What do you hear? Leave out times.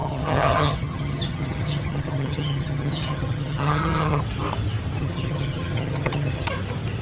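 Animal calls in the background.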